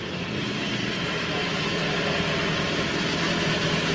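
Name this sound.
vehicle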